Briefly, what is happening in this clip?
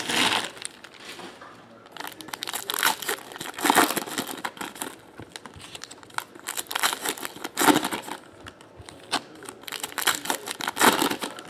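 Foil trading-card pack wrappers crinkling and tearing as packs are ripped open and handled, in irregular rustles again and again.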